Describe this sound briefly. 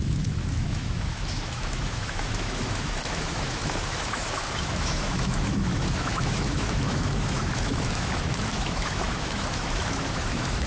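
Steady rain falling on a forest, with low rolling thunder rumbling underneath.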